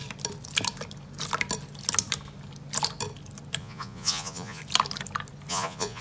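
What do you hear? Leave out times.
Hands squeezing and poking translucent slime: a fast run of wet clicks and pops over a low hum.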